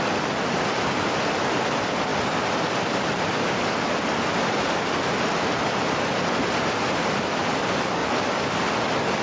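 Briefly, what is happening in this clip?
Mountain stream swollen with snowmelt, rushing over small waterfalls: a steady, unbroken rush of water.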